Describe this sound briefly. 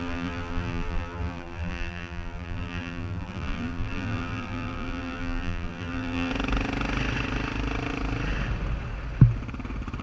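Motorcycle engine running steadily while riding over a rough dirt trail.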